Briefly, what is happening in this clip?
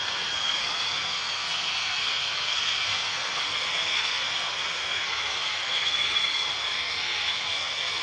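Sound decoder in a model Western-class diesel-hydraulic locomotive playing its engine sound through a small speaker as the train runs.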